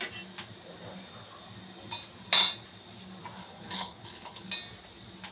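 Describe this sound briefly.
Metal tableware (a steel bowl, a silver glass and a spoon) clinking and knocking against a plate and a marble tabletop as they are set out.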